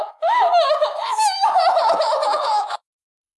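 A woman giggling in two bursts, her voice wavering up and down in pitch, cut off suddenly about two and a half seconds in.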